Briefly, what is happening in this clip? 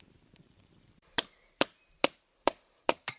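Campfire of dry conifer twigs and kindling crackling, with sharp, loud pops that come in clusters.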